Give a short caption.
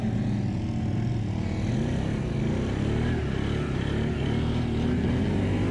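Off-road vehicle engine running under load, its pitch rising and falling again and again as the throttle is worked.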